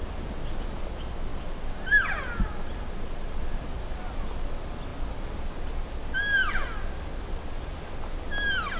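Cow elk mewing: three short mews a few seconds apart, each a high note that drops sharply in pitch.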